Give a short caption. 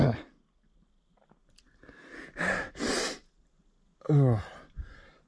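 A man's breath noises while trying to unblock his ears.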